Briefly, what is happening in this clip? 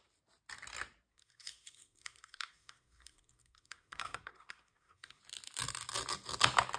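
Velcro-joined plastic toy fruit and vegetables being cut and pulled apart, the velcro halves ripping open with a crackly tearing sound. It comes in several bursts separated by short quiet pauses, with small plastic clicks and taps from the pieces being handled.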